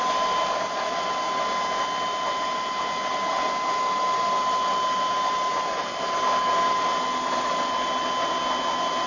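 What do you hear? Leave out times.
Aquarium air pump and sponge filters running: a steady hiss with a constant high-pitched whine.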